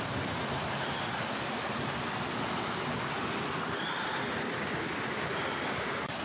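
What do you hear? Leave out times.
Steady rushing of a rocky mountain stream and its small waterfalls.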